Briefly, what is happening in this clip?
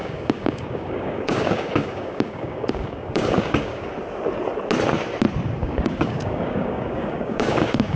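B165 Atlas multi-shot firework cake firing.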